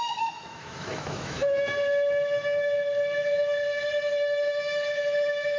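Steam locomotive whistle sounding in short, broken blasts, followed by a rush of steam hiss. About one and a half seconds in, a single steady lower tone cuts in abruptly and holds.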